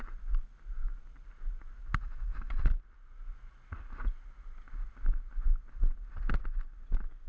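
Tennis racket striking the ball on a serve with a sharp crack about two seconds in, followed by a few more hits and knocks as the point is played, all over a steady low rumble on the camera microphone.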